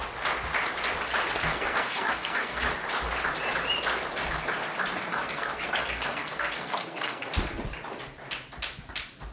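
Audience applauding, many people clapping at once, the clapping dying away over the last few seconds.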